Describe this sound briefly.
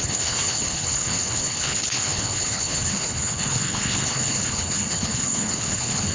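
Steady, high-pitched drone of insects, a continuous buzz that does not vary.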